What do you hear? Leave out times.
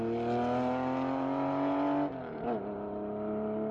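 Straight-piped Porsche 993 air-cooled flat-six accelerating hard through the gears.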